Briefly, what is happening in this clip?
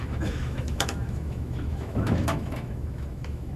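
Low, steady office room hum with desk-work handling sounds.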